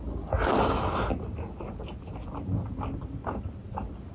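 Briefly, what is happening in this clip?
Close-up eating sounds: crunchy bites and chewing of fresh cucumber slices and rice, with small wet clicks of fingers working the rice.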